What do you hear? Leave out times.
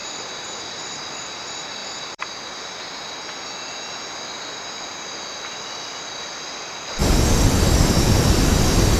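Night insect chorus, crickets trilling steadily at a high pitch.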